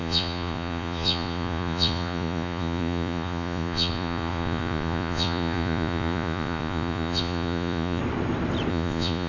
Soundscapes > Other
Field recording of a passing CSX intermodal train in Ridgefield Park, NJ. Recorded with a Zoom H9 Essential recorder. Audio edited in AVS Audio Editor.